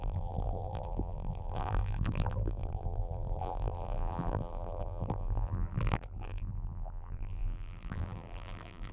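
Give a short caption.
Water heard through a submerged camera in shallow water over a cobble lake bed: a dense, muffled low rumble with many small clicks and knocks.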